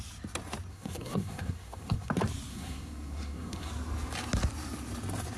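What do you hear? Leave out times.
Scattered clicks and knocks of hard plastic as an under-dash fuse box is unclipped and worked down out of its mount.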